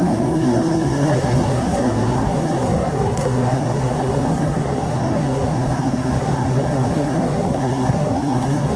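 2017 Camaro SS 1LE's 6.2-litre V8 running steadily at about 3,000 rpm in fourth gear, heard from inside the cabin along with road and tyre noise. Its steady drone turns rougher and noisier about one and a half seconds in.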